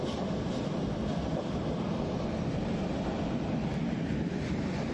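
Wood crusher (industrial wood chipper) running with its infeed conveyor, a loud, steady mechanical rumble.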